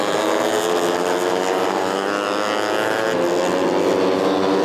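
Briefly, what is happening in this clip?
150 cc four-stroke fuel-injected underbone race motorcycles at full throttle.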